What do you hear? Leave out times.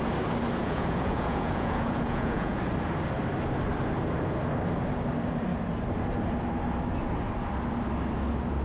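Highway traffic on a bridge.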